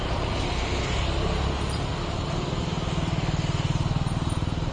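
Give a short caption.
A motor vehicle's engine running close by.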